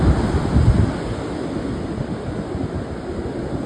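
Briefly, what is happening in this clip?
Rough sea surf breaking on the shore, with wind buffeting the microphone in gusts.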